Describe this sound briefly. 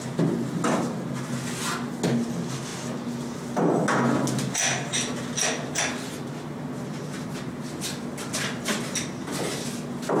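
Irregular knocks and clattering impacts, coming in a few short clusters, over a steady low hum.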